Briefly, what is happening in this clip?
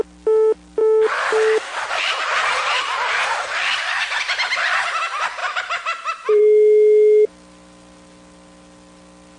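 Telephone line tones: four short beeps of a busy signal after the other end hangs up.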